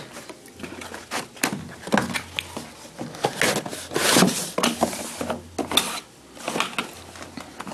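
Cardboard packaging being handled: box flaps opened and an inner cardboard tray slid out, giving irregular clicks, rustles and scrapes. The sharpest snap comes about three and a half seconds in.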